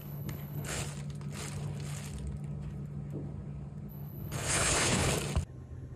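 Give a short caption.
Plastic bag crinkling and rustling in several short bursts.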